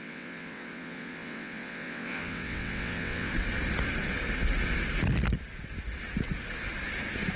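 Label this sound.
river rapids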